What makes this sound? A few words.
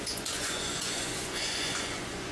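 hum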